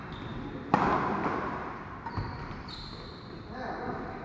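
Badminton rally in a large hall: one sharp racket hit on the shuttlecock about half a second in, echoing for about a second, then a dull thud a moment later. Faint players' voices near the end.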